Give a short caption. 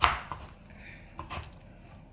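Kitchen knife slicing through watermelon on a cutting board: a scatter of short knocks as the blade goes through and meets the board.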